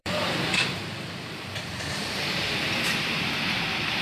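Steady road traffic noise from a busy street, a low continuous rumble, broken by a brief gap in the sound about a quarter of a second in.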